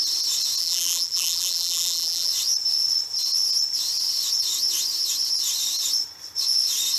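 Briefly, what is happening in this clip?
Metal lathe boring out a brass casting with a boring bar, giving a steady high-pitched whine from the cut.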